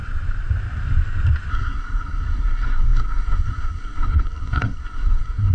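Wind buffeting the microphone in gusts, over a steady faint hum, with scattered clicks and knocks; the sharpest knocks come about four and a half seconds in and near the end.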